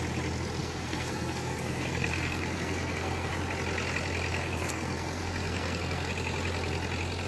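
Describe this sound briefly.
Tractor engine running steadily with a low hum, carrying a pesticide sprayer.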